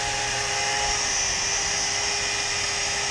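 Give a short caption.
Handheld electric glass polisher whirring steadily, its pad worked over a window pane to polish out stains.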